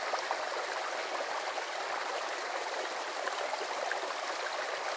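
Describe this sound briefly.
Small forest brook babbling over stones and a little cascade.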